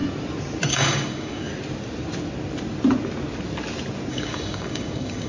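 A knife set down on a granite countertop: a sharp metallic clack about half a second in, then a softer knock a couple of seconds later.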